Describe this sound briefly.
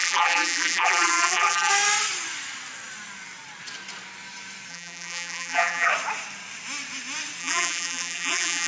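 Small two-stroke nitro glow engine (HPI T-15) of a remote-control car, its pitch rising and falling as it speeds up and slows down.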